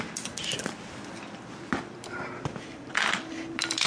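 Clicks and clatter of hard objects being handled, with two louder clattering bursts, one a little past three seconds in and one about four seconds in.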